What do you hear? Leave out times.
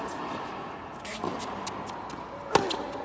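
Tennis rally on a hard court.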